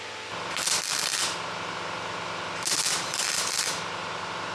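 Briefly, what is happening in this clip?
Electric arc welding on steel grate bars.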